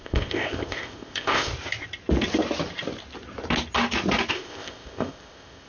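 Old dishes and pots clinking and clattering as they are handled or knocked among, a string of uneven knocks with the loudest clank about four seconds in.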